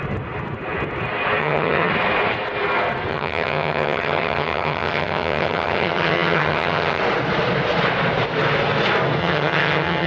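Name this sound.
jet airliner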